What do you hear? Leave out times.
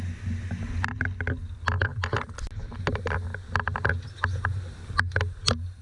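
Outboard motor of a small open dive boat running steadily.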